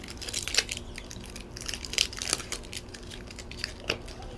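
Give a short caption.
Truper 12500 PVC electrical tape being pulled off the roll and handled, giving a run of small, irregular crackles and peeling sounds as the adhesive lets go.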